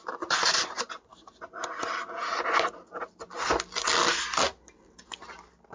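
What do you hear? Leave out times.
A cardboard mailer box being opened by hand: irregular scraping, rubbing and tearing of cardboard.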